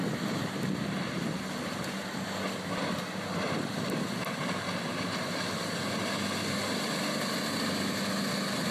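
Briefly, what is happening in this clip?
Jet boat powered by a 300 hp FNM marine diesel driving a Hamilton 212 water jet, running at speed past the shore: a steady engine note with the rush of the jet and spray.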